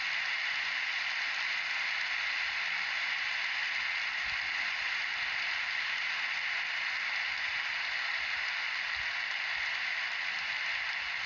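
A large audience applauding steadily, the clapping tailing off near the end.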